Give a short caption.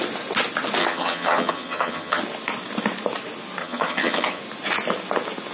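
Foil wrapper of a KitKat bar being peeled open and crinkled by hand.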